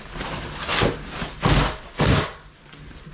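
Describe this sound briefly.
Handling noises from clearing out a wire puppy pen: several knocks and rustles as pads, bedding and the pen are moved.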